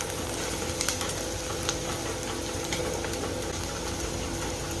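Chopped onions and green chillies sizzling steadily in hot oil in an aluminium pot, stirred with a wooden spatula, with a few light scraping clicks of the spatula against the pot.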